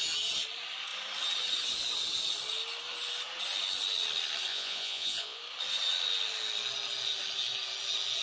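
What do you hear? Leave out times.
Handheld angle grinder grinding down fresh weld beads on the steel wedge of a log splitter: a steady, loud grinding with the motor's whine wavering in pitch. There are a few brief lulls where the disc eases off the metal.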